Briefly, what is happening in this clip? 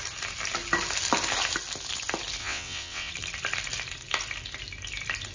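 Fresh curry leaves, mustard seeds and dried chillies sizzling and crackling in hot oil in a wok, with a wooden spatula stirring them.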